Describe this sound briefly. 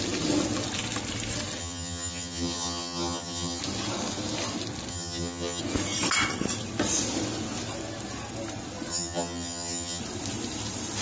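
Wooden spatula stirring and scraping a thick creamy gravy in a non-stick frying pan over a steady sizzle of simmering.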